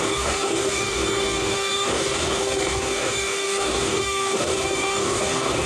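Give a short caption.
Electric hand mixer running steadily, its beaters working through thick cake batter in a mixing bowl.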